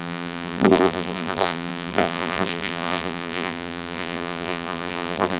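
Plastic bottles being handled on a table: a large glue bottle set down and capped, giving a few short knocks and clicks, the loudest about half a second in.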